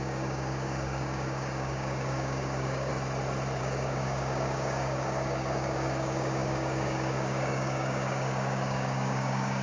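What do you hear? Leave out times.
Gianni Ferrari PG280DW ride-on mower's engine running steadily with a constant drone.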